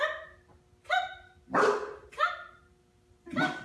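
A dog barking: about five short, separate barks, spaced unevenly across the few seconds.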